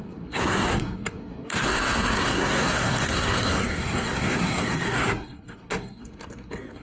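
Cordless drill boring out a hole in a steel black-pipe fitting held in a vise, enlarging it with a bigger bit. A short burst about half a second in, then a steady run of drilling for about three and a half seconds that stops abruptly, followed by a few small clicks.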